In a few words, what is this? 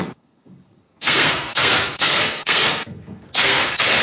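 nail gun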